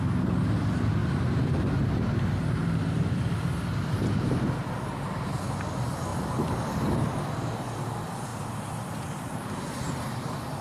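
Double Fairlie steam locomotive Merddin Emrys moving at walking pace: a steady low rumble with a few faint puffs around the middle.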